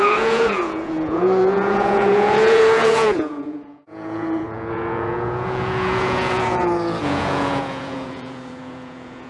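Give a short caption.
Porsche 911 GT3's naturally aspirated 4.0-litre flat-six at high revs, its note climbing and dropping in pitch again and again.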